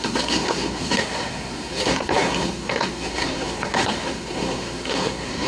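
Crumpled newspaper packing rustling and crackling as it is handled in a shipping box. Irregular crinkles and clicks, the sharpest pair about three and a half seconds in.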